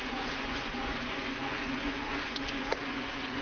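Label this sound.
e-bike motor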